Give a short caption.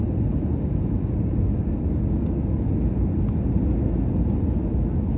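Steady low cabin noise inside an Airbus A320neo airliner descending on approach: the even rush of the jet engines and airflow, unchanging throughout.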